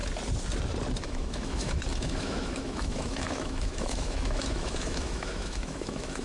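Cube Stereo 150 Race full-suspension mountain bike ridden along a dirt forest trail: tyres running over the packed earth and twigs, with frequent clicks and rattles from the bike and a steady low rumble. A pigeon coos faintly in the background.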